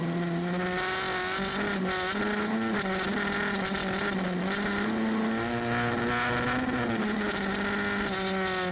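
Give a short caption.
VW Golf engine in a VW Beetle folk-race car, heard from inside the cabin, running hard at high revs with its pitch rising and falling as the driver works the throttle and gears.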